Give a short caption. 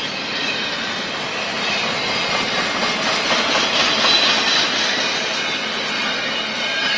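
Double-stack intermodal train's well cars rolling past, steel wheels squealing in thin high tones that come and go.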